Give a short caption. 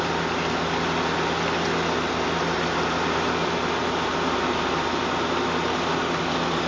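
Steady hum of running electric machinery: a constant low drone with a few steady tones under an even whooshing hiss, from the powered-up wire EDM and the pedestal fans beside it.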